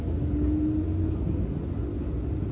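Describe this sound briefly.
JR 205 series commuter train departing.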